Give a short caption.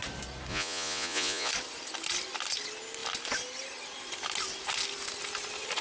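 Thin rusty steel plate being handled on a metal workbench and vise: scattered clinks and knocks of the sheet.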